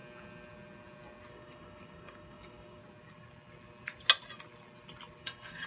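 A metal spoon clicks sharply against a ceramic plate about three and a half seconds in, followed by a few lighter clicks, over a faint steady hum.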